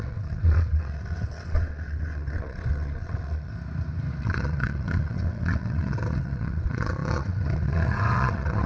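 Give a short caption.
Dirt bike engines running and revving up and down on a rough trail.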